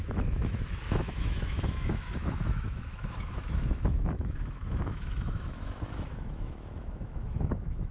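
A motorcycle's engine grows louder as it rides past, peaking about one and a half to three and a half seconds in, then fades as it moves away. Wind buffets the microphone with a low rumble and gusts throughout.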